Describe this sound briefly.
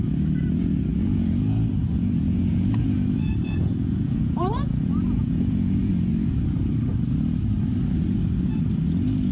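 Motorcycle engine running under the rider, heard muffled, its pitch rising and falling with the throttle.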